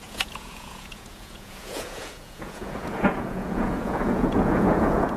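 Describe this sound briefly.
Thunder during thundersnow.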